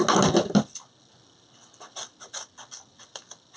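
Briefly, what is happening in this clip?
Scissors cutting dovetail ends into ribbon streamers.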